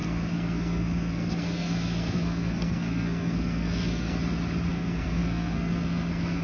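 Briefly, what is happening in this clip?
Automatic tunnel car wash machinery running, heard from inside a car.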